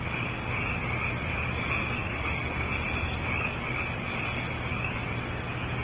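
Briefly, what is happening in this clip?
A continuous chorus of many frogs calling together, a dense, steady high-pitched trill with a slight pulsing texture and no pauses.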